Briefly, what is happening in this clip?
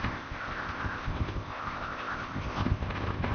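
Yamaha Lander 250's single-cylinder engine running at steady cruising speed, heard from on board the moving motorcycle under a continuous rush of wind and road noise.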